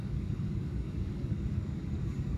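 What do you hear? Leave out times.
Inside the cabin of a Boeing 737-800 on approach: a steady low rumble of airflow and the CFM56-7B engines.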